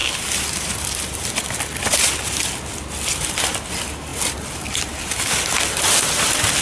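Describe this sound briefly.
Dry grass, reeds and dead branches rustling and crackling in irregular bursts as gloved hands move wood and set it onto a wood pile.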